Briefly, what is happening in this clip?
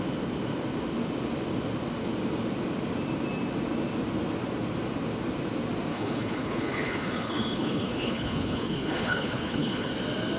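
Electric commuter train pulling away from the platform: a steady rumble with a brief wheel squeal.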